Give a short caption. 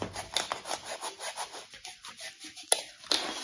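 Sharp hobby knife cutting V-grooves into foam board: faint, irregular scratching and creaking of the blade through the foam.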